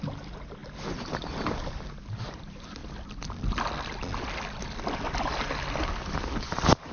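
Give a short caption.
Wind and water noise around a small boat, uneven and rough.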